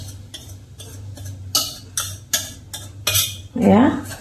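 Wire whisk clicking and scraping against a non-stick pan as milk mixture is stirred, in uneven strokes about three a second.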